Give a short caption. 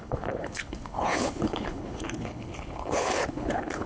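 Chewing and biting a flaky, caramelized layered pastry dipped in cream: a steady run of crisp crunches and chewing clicks.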